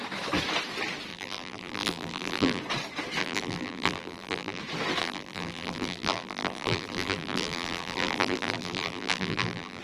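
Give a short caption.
Plastic crates clattering and knocking together in quick, irregular clacks as they are pulled out of heaps of scrap and stacked.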